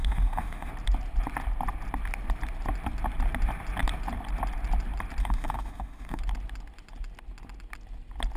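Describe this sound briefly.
A mountain bike rolling fast down a rough dirt singletrack, heard from the rider's own camera: a stream of irregular clicks, knocks and rattles as the bike goes over bumps, with a low wind rumble on the microphone.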